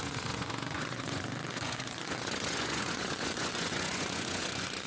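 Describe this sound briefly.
Engines of several racing riding lawn mowers running hard as the pack laps the track, a continuous buzzing engine noise that swells and fades as the mowers come nearer and move away.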